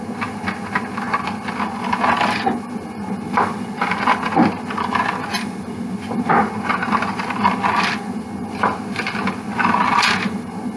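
Pizza cutter wheel rolling through pie dough on parchment paper: faint, uneven scraping strokes with several sharp clicks as the wheel is set down and lifted.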